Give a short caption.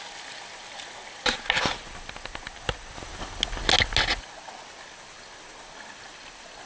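Kayak paddling close to the camera.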